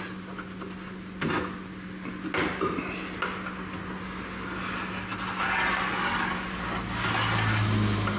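A few light taps and rubs from hands and a wire gauge bent from brake line being held against a plastic motorcycle fender, over a steady low hum.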